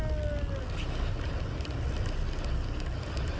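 Steady low rumble of a sportfishing boat's engine with wind on the microphone; a short pitched cry falls away near the start.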